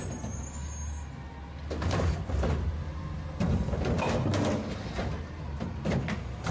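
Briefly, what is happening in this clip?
Front-loading recycling truck with a Curotto-Can arm.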